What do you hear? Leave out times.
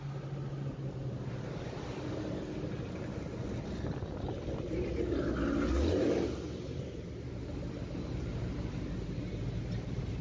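Car engine running steadily.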